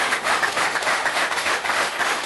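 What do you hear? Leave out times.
Audience applauding.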